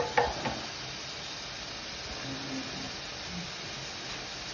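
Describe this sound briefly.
Wooden spoon stirring butter and oil melting in a frying pan.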